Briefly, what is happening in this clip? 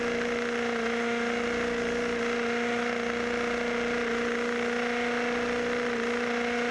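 HPI Baja 5B SS 1/5-scale RC buggy's two-stroke petrol engine running under steady throttle, heard close up from on board. It gives a constant high buzzing note that holds one pitch.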